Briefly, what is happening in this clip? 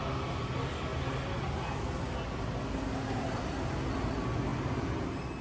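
Subway train running alongside a station platform.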